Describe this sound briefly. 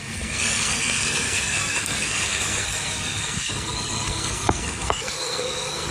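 Small electric motors and gearboxes of radio-controlled construction models whining as they drive and dig, a thin high whine over a steady low hum.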